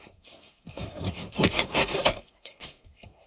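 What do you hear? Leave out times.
Kitchen knife sawing through a farmer sausage, the blade scraping in two stretches of short rough strokes.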